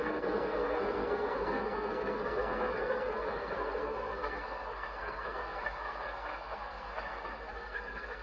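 Diesel-hauled commuter train of double-deck cars moving away: the CP Rail cab-unit locomotive's engine hum and the running noise of the cars on the rails fade steadily as the train recedes, the engine tone dying away about halfway through.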